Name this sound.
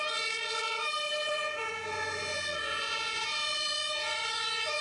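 siren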